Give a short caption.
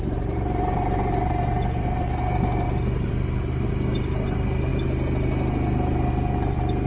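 Off-road vehicle engine running steadily at low, even speed while riding along.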